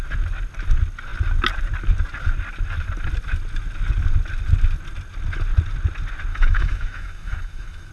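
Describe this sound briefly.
Mountain bike riding fast down a dry dirt singletrack, heard from a helmet-mounted camera: wind buffeting the microphone and the rumble of the tyres over the dirt. Sharp knocks and rattles from the bike come over the bumps.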